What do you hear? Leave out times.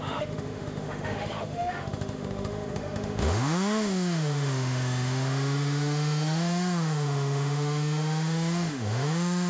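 GZ4350 two-stroke petrol chainsaw cutting into a tree trunk, its engine revving up and sagging again and again as the chain bites.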